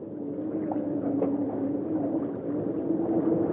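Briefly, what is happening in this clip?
A low, droning tone fades in from silence and holds, its pitch wavering slowly up and down with fainter overtones above.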